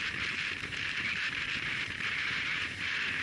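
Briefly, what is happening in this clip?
Steady rushing wind and road noise from a motorcycle riding through traffic, picked up by a Sony HDR-AZ1 action camera's microphone, with no distinct engine note standing out.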